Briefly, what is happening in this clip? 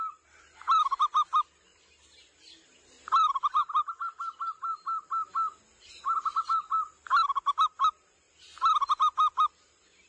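Zebra dove (perkutut) cooing.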